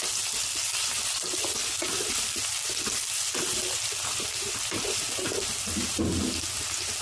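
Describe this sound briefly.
Chopped onions sizzling in hot mustard oil in a kadai, stirred with a wooden spatula that taps and scrapes against the pan.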